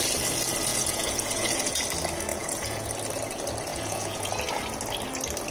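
Chicken stock poured from a steel pan through a wire-mesh strainer into a pot of vegetables, a steady splashing pour that slowly dies down. One short knock about one and a half seconds in.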